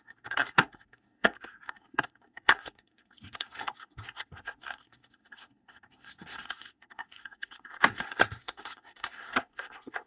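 A small cardboard hockey card box and its plastic packaging being handled and opened by hand: an irregular scatter of crinkles, scrapes and light clicks of card stock and plastic.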